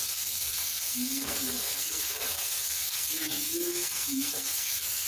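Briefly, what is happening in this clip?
Food sizzling on a tabletop grill plate, a steady hiss, with a few sharp clicks of tongs against the plate and faint snatches of voices.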